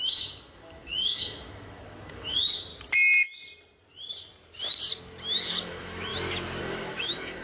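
Hawk calling over and over, a short high squeal falling in pitch about once a second. A short metallic clink about two and a half seconds in, and a rustle of flapping wings in the second half as the hawk flies up to the glove.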